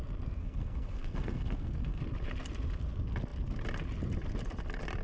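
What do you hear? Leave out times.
Mountain bike running fast down a dirt and gravel trail: a steady rumble of wind buffeting the camera microphone and tyres rolling over the ground, with frequent small rattles and clicks from the bike over the bumps.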